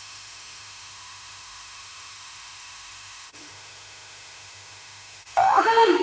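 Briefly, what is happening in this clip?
Braun face epilator's small motor running steadily with a high-pitched whine while its rotating head plucks facial hair; it starts abruptly.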